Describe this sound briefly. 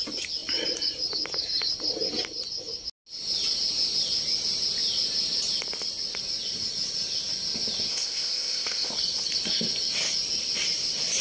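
Insects chirring steadily in a high, fast-pulsing drone, with scattered knocks and clatters of pots and wood being handled.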